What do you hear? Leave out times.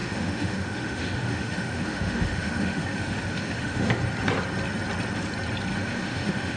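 Kitchen tap running steadily into a sink.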